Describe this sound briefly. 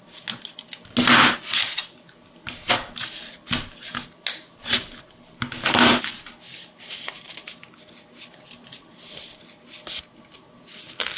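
Origami paper being folded and creased by hand into a sea turtle: irregular crisp crinkles and rustles of the paper.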